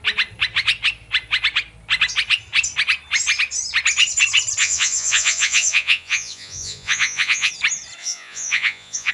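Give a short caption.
Small songbirds chirping in a rapid, continuous chatter of short high notes, with brief higher trills breaking in now and then.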